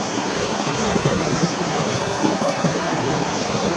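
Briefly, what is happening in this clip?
Steady rushing noise of wind buffeting the microphone.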